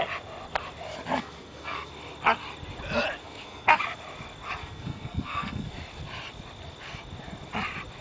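Belgian Malinois vocalising in short, irregular bursts about once a second while it grips and tugs a bite pillow on a back tie.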